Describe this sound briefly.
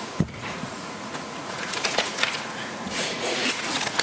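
Papers rustling and scattered knocks and clicks of handling near a microphone, over a faint steady tone.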